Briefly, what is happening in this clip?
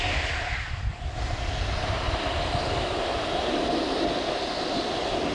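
Steady rushing noise of wind on the microphone and snow sliding under a rider on a groomed slope, with a low rumble and a faint steady hum.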